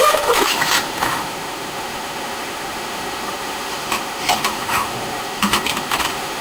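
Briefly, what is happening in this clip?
Metal cook pot and its wire folding handles clinking and knocking against a Sterno camp stove as the pot is handled and set on it.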